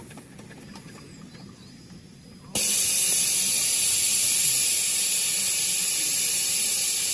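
Loud, steady hiss of escaping steam from a live-steam miniature locomotive, starting abruptly about two seconds in after a quieter low rumble with faint clicks.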